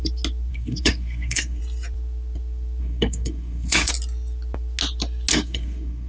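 About a dozen light, irregular clicks of a plastic pry pick on a Samsung Galaxy A24's boards as it pops the battery and flex-cable connectors off their sockets. The sharpest click comes a little past three and a half seconds in.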